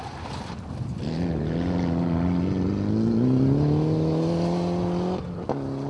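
Turbocharged four-cylinder engine of a Mitsubishi Lancer Evolution rally car accelerating hard on gravel, its note climbing steadily through a gear. About five and a half seconds in it breaks off briefly for an upshift and carries on at a lower pitch.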